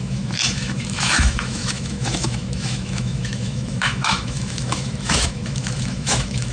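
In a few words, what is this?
slime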